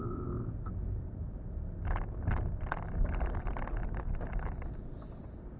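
Car cabin noise as the car slows to a stop: a low road rumble, with a falling whine that fades out about half a second in, and a run of clicks and rattles from about one and a half to four and a half seconds in.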